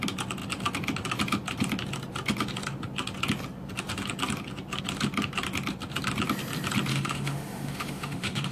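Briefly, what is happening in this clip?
Fast touch-typing on a WASD 87-key mechanical keyboard with Cherry MX Clear switches fitted with blue O-rings that soften the bottom-out. A dense, continuous run of keystroke clacks with a few brief pauses.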